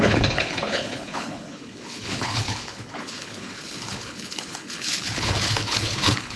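Guinea pigs vocalizing in several short bursts, the loudest near the end.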